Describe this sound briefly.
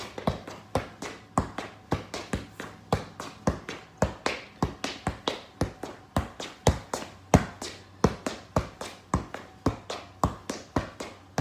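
Soccer ball being juggled off the feet and thighs: a quick, even run of dull taps, one for each touch of the ball.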